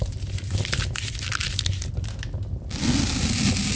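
First-aid supplies being handled: crinkling and tearing of packaging and wrap, a run of small crackles, then a steady hiss about three seconds in that lasts a little over a second.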